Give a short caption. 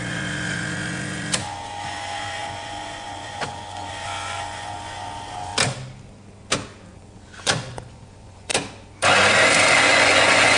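Rheavendors Cino XS bean-to-cup coffee machine working through a vending cycle. Its motors start and stop in turn with sharp clicks between them.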